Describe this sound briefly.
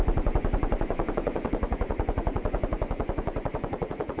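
Helicopter rotor chop.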